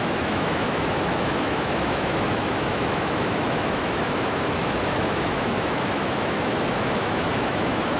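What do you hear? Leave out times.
The Partnach river in spate after a rainstorm, white water rushing through a narrow rock gorge: a steady, even rush of water.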